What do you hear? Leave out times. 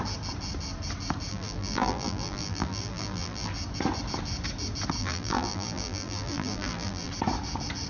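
Tennis ball being struck by rackets and bouncing on a clay court.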